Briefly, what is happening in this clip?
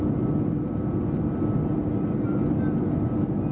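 Airbus A330-300 jet engines and airflow heard from inside the cabin during the climb after takeoff.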